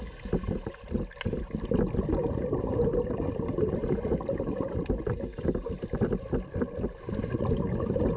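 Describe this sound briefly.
Muffled underwater gurgling and rumbling of scuba divers' exhaled bubbles and moving water, picked up by a camera under water. The sound dips briefly a few times between breaths.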